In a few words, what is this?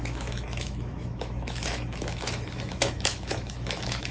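plastic packaging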